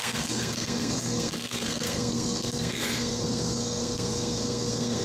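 Small plastic jewelry bag crinkling as it is torn open and handled, with several sharp crackles in the first three seconds, then only a faint steady hiss.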